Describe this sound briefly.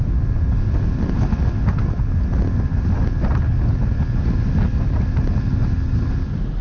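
Wind buffeting the microphone as a bass boat runs across choppy lake water, with scattered knocks of the hull on the chop.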